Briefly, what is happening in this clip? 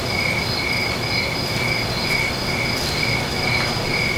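Crickets chirping in a steady, evenly pulsed high trill, over a low, even background rumble.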